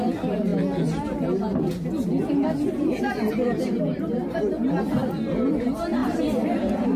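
Murmur of many people talking at once in a large room, with a single knock about one and a half seconds in.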